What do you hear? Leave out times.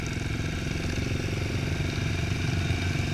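Motorcycle engine running while riding, heard from the bike itself.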